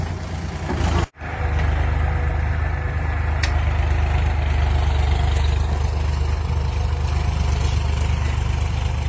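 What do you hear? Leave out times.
Farm tractor's diesel engine running steadily as it pulls a tine cultivator through the soil.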